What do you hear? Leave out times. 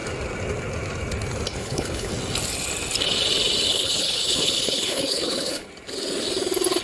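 Pillar drill boring through a steel flat bar with an HSS hole cutter.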